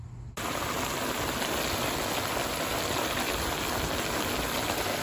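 Food sizzling in hot oil in a frying pan: a steady crackling hiss that starts suddenly about half a second in.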